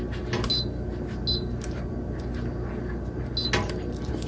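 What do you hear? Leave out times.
Three short high beeps from a Sous Vide Art immersion circulator's control panel as its buttons are pressed to set the temperature, with light clicks from the button presses.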